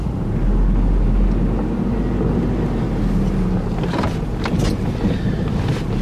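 Off-road vehicle's engine running in low gear, heard from inside its cabin as it crawls through deep snow and slush. The engine note gets louder about half a second in, and there is a sharp knock about halfway through.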